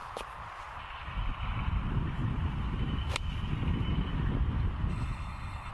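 Wind buffeting the microphone: a low rumble that swells about one and a half seconds in and stays strong. A single sharp click comes about halfway through.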